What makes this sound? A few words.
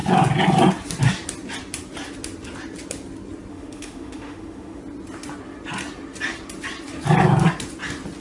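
dog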